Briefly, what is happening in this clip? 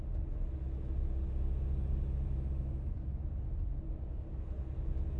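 Steady engine and tyre drone of a car cruising on a motorway, heard from inside the cabin.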